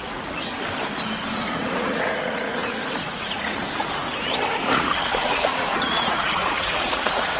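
A herd of Cape buffalo wading and drinking in a river makes an even wash of water and movement, with a few short low calls near the middle. Birds chirp over it throughout.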